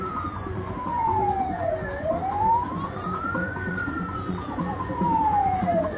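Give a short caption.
Vehicle siren wailing.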